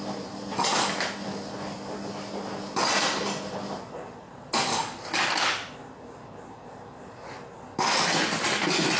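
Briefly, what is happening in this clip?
Dishes and cutlery clattering as washed kitchenware and knives are dried with a cloth and put down, in about six separate bursts.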